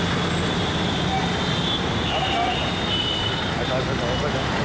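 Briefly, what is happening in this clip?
Steady city street traffic: motorcycles, scooters and auto-rickshaws running past at a junction, with several short high-pitched beeps at intervals.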